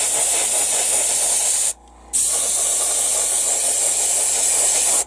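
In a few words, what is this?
airbrush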